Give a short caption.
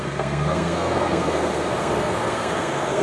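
Volvo L70G wheel loader's six-cylinder diesel engine working through a loading cycle, revving up and down repeatedly as it drives, lifts and reverses.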